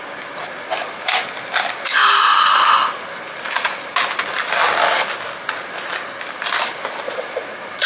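Handling of a small zippered coated-canvas pouch with a phone pushed inside: scattered light clicks and rustles, with a short buzzing zip of the metal zipper about two seconds in.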